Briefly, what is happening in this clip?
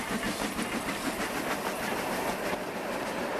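Beyer Peacock 2-4-0 tank steam locomotive approaching under steam, its rhythmic exhaust beats growing steadily louder as it nears and passes.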